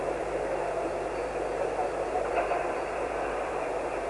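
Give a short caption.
Steady murmur of a large crowd in a sports hall, many voices chattering at once with no single voice standing out.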